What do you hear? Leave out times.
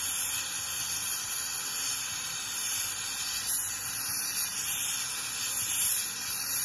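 Jeweller's oxy-fuel soldering torch hissing steadily as its flame heats the solder joints on a silver buckle.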